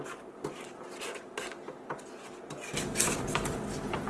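Silicone spatula scraping and knocking against the sides of a stainless steel stand-mixer bowl of creamed butter dough, a run of short scrapes and taps. A low hum comes in about three seconds in.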